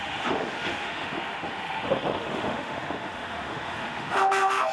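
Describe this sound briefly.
Two DAF XF trucks pulling trailers drive slowly past with their diesel engines running.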